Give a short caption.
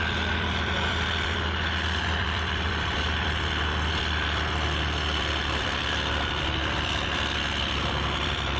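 Massey Ferguson 8130 tractor's diesel engine working hard under full load, a steady deep drone as it drags the weighted pulling sled.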